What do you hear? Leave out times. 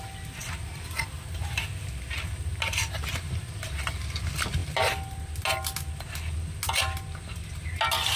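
Metal spoon stirring fried goja pastries in sugar syrup in a steel bowl, with scattered scrapes and clinks against the bowl, a few of them ringing briefly.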